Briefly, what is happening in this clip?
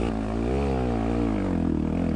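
2015 Honda Grom's 125cc single-cylinder four-stroke engine revving up and down under load on a steep dirt hill.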